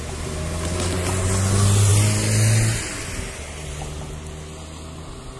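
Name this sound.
car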